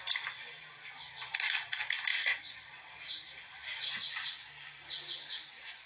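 Small birds chirping in quick runs of three or four short high notes, repeated every second or two, with scattered sharp clicks and a low steady hum beneath.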